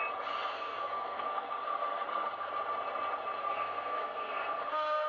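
HO-scale model diesel switcher running in reverse as it backs up to couple onto a caboose. It makes a steady running drone with a constant whine through it, and the sound changes about four and a half seconds in.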